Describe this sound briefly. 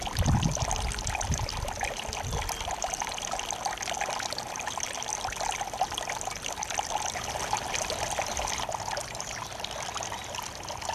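Small garden fountain's water steadily trickling and splashing over rocks from a terracotta spout.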